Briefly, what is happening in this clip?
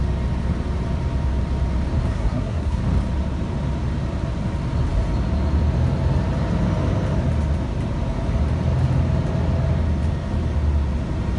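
Inside a 2001 Gillig Low Floor transit bus on the move: a steady low rumble of engine and road, with a faint steady high tone running under it.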